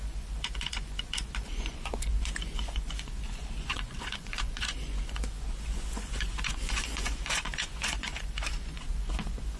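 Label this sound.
multimeter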